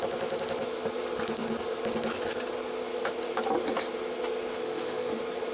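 Flakes of rust scale from a long-buried axe head crackling and clicking as a hand moves through the pile, over a steady hum.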